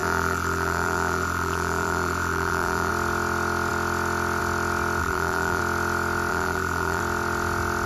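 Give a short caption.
Small piston air compressor running steadily under the hiss of a spray gun in use.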